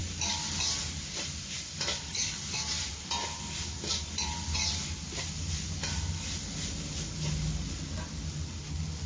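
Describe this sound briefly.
Steel spatula scraping and clattering against a steel kadai as spiced minced chicken is stirred and fried.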